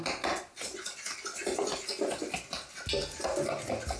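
Wet kitchen sounds of hand-mixing banana-bread batter: quick clicks and wet, slimy squelches of ingredients worked in a stainless steel mixing bowl, with heavier knocks against the bowl about three seconds in.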